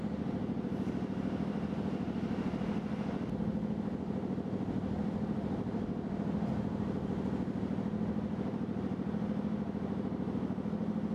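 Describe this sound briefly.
A steady, loud low mechanical hum, like a motor running without let-up, with no change in pitch or level.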